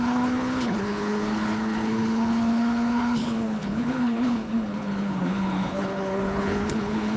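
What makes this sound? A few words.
race car engine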